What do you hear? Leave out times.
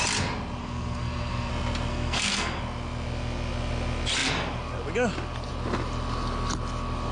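Bryant outdoor unit running with a steady machine hum, its compressor and fan restarted on a fresh run capacitor.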